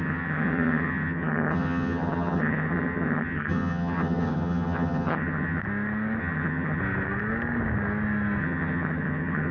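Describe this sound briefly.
Polaris Khaos snowmobile's two-stroke engine running hard under load in deep powder, its pitch rising and falling again and again as the throttle is worked. A few spells of hiss come and go over the engine.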